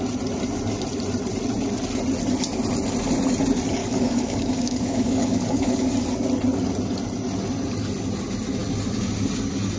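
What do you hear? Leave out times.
Sweet potato peeling machine running: a steady electric-motor drone with a low hum, as sweet potatoes tumble in its stainless-steel peeling chamber.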